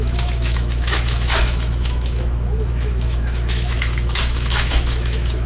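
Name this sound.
card pack wrapper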